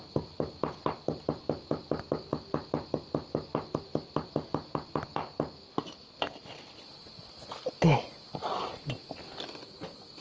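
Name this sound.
knife chopping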